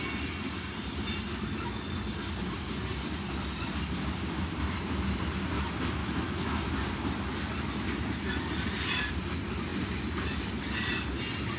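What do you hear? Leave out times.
Freight train cars rolling past with a continuous rumble of wheels on rail, broken by high wheel squeals that come and go and by sharp clicks as the wheels cross rail joints.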